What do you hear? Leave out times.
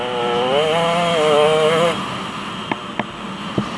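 Dirt bike engine on a trail ride, its pitch rising and falling as the throttle is worked, loudest in two bursts of acceleration.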